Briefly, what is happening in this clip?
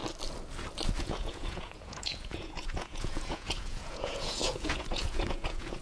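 Close-up eating sounds: a person chewing mouthfuls of rice with mushroom curry, many small wet clicks and crunches.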